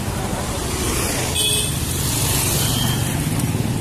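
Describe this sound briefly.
City street traffic: a steady rumble of passing vehicles.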